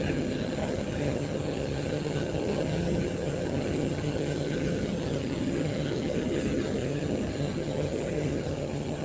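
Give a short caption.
A train rolling past: a steady rumble of wagons on the rails.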